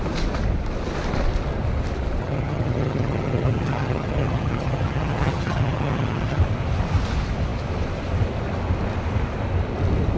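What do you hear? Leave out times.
Wind buffeting the microphone over the rumble of tyres rolling fast on a dirt trail.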